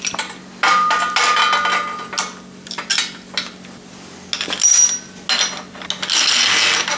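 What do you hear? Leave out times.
Steel headset-press parts clinking and rattling as the threaded rod, guides and headset cups are fitted through a bicycle head tube: several bursts of metallic clatter.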